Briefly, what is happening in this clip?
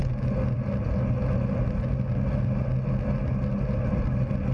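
Steady loud wind rush and tyre hum from a road bike riding at racing speed, with the wind hitting the bike-mounted camera's microphone; a few faint clicks come through.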